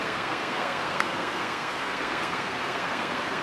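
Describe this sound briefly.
Rain falling on the roof of an indoor riding arena, heard from inside as a steady, even hiss.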